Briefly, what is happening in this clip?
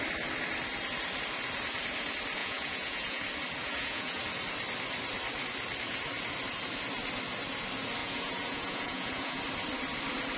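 Band sawmill cutting lengthwise through a teak log: a steady, unbroken cutting noise with a held high whine.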